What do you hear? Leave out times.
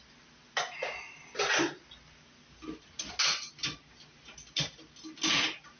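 Irregular sharp clicks and small scrapes of hand tools and wires being worked at a metal ceiling electrical box.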